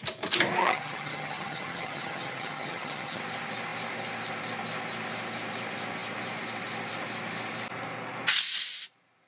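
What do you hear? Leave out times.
Metal tools and parts clinking and knocking as work is set up.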